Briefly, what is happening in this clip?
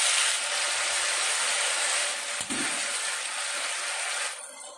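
Beef tripe and onions sizzling in hot oil in a wok, a steady hiss, with a few light spatula knocks as it is stirred.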